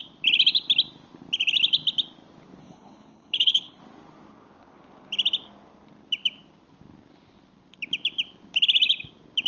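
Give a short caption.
Ducklings peeping in clusters of rapid, loud, high cheeps, with a kitten purring faintly and low underneath.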